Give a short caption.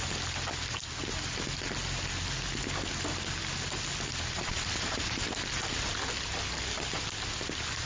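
Steady rain falling, a continuous hiss with many separate drops ticking close by.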